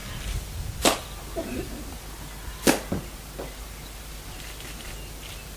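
Two sharp knocks about two seconds apart, the second followed closely by a lighter one, over a faint low hum.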